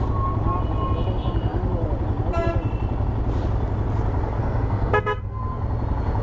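Short motorcycle horn toots, one about two and a half seconds in and another a couple of seconds later, over the steady low rumble of running motorcycle engines.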